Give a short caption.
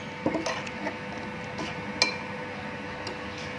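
A metal spoon stirring a chili dipping sauce in a ceramic bowl, making light scattered clinks against the bowl over a faint steady hum.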